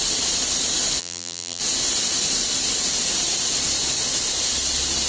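Steady hiss with a low hum underneath as a CNC router's gantry travels back to its home position; the hum strengthens slightly near the end.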